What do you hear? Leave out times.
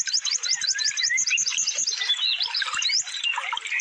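Small songbirds singing in a dense, unbroken mix of chattering chirps and whistles. Several runs of very fast, high repeated-note trills cut in over the top.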